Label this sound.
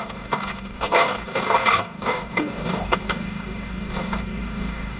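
steel bowl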